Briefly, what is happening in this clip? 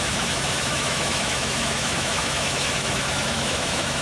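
Circular sawmill running, driven by a Case steam tractor: the machinery hums steadily while a board is sawn.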